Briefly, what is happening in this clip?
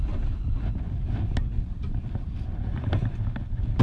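Small boat on open water: a steady low rumble of wind and water.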